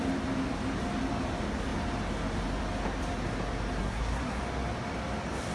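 Escalator running: a steady low mechanical rumble with a faint steady tone.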